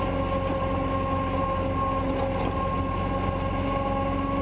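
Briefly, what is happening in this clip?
Tow truck's engine and drivetrain running steadily under load as it drives over beach sand towing an SUV on a rope: an even drone with a held whine that drifts slightly in pitch.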